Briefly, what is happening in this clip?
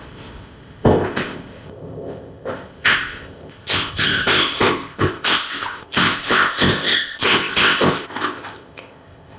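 Flex 24V cordless impact driver run in short bursts, tightening bolts on solar racking hardware into a mounting rail, with sharp clicks and knocks of the metal parts between bursts.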